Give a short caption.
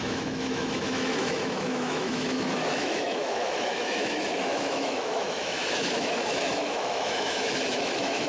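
Romanian Class 40 electric locomotive passing at speed with its passenger coaches. A steady hum as the locomotive goes by gives way to the rumble and clickety-clack of the coach wheels over the rail joints.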